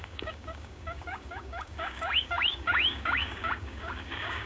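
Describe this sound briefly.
Brown hare squeaking.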